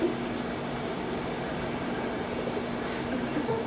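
Steady hiss of hall room noise and the sound system, with a faint low hum running under it.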